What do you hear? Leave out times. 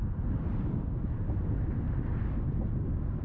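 A car driving along a road: steady low road and wind noise.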